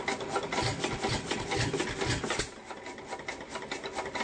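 Early-1900s hit-and-miss engine running, its flywheels turning with a fast ticking clatter and a few heavier low thumps in the first half. It gets somewhat quieter a little past halfway.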